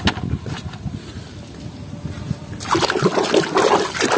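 A few light knocks, then from about three seconds in a hand splashing and sloshing in a tub of muddy water.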